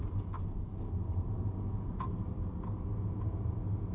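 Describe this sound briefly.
Turbocharged 1.6-litre four-cylinder engine of a Mini Cooper S R56 with a K&N Typhoon cold air intake, running while driving and heard from inside the cabin.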